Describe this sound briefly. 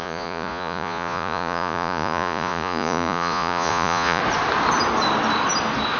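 A road vehicle passing.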